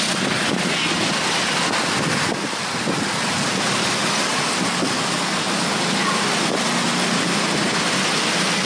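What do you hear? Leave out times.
Road traffic heard while riding on a motorbike: a small engine running steadily, with passing vehicles and occasional short knocks.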